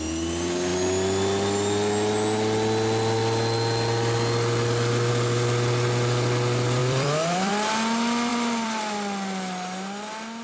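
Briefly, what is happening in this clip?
Brushed universal washing-machine motor running on AC: its whine climbs quickly as it spins up, holds a steady pitch.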